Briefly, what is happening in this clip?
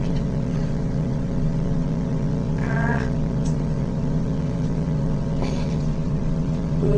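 Steady electrical mains hum with a stack of even overtones, unchanging throughout.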